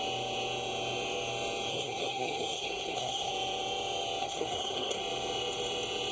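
7x16 Microlux variable-speed mini lathe running with a steady motor whine of several held tones while a tailstock drill peck-drills into the spinning workpiece.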